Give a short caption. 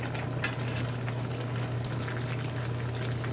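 A kimchi hot pot simmering in a metal pot on the stove, with a steady low hum and the hiss of the bubbling broth, broken by sharp clinks of a lid and utensils against the pot.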